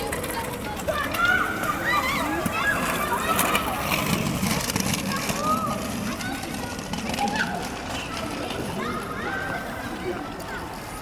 Centre, Ottignies-Louvain-la-Neuve, Belgique - Scouts playing
On the principal square of this town, sunday afternoon, young scouts are playing.